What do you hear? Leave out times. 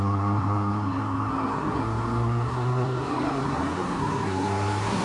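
Turbocharged LS V8 (a 5.3 bored to 5.7) in a K5 Blazer making a full-throttle pull on a chassis dyno.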